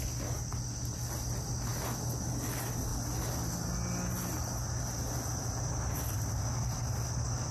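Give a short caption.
Steady chorus of insects, a continuous high trill, with scattered soft rustles and clicks over it.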